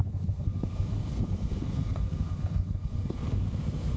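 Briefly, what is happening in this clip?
Motorcycle engine running steadily while riding, heard as a continuous low drone with no breaks.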